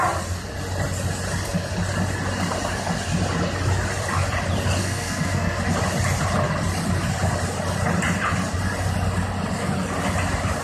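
CAT 320D tracked excavator's six-cylinder diesel running steadily as its bucket works among broken concrete slabs. A brief louder clatter of concrete comes right at the start, and a few fainter scrapes follow.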